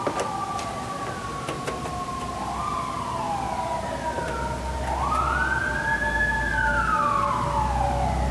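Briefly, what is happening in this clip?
Sirens wailing: long rising-and-falling sweeps over a steadier tone that slowly sinks in pitch.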